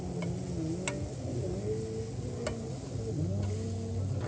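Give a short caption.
Spice masala sizzling in a non-stick frying pan on a portable gas stove as it is stirred, with scattered sharp clicks of the utensil against the pan. A low wavering tone runs underneath.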